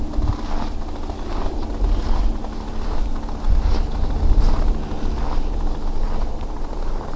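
Footsteps at an even walking pace, about one step every 0.8 s, on the frozen lake's surface, over a steady low engine hum.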